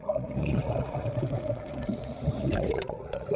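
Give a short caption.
Water gurgling and bubbling as heard underwater, with divers' exhaled air bubbles from their scuba regulators coming in irregular surges and sharp pops. A steady hum runs underneath.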